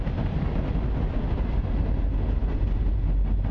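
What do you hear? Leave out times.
Freight cars of a long mixed train rolling past: a steady, deep rumble of steel wheels on the rails with scattered clicks as the wheels cross the rail joints.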